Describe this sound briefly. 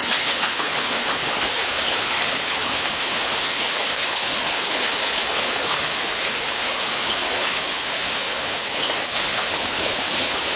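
A long freight train's cars rolling past close by: a loud, steady rumble and rattle of steel wheels on the rails that keeps on without a break as car after car goes by.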